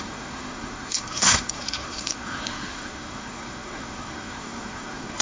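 Kennedy half dollar coins clinking as they are handled off a roll and set on a pile. There is a light tick and then one sharp clink about a second in, and a quick run of clinks near the end.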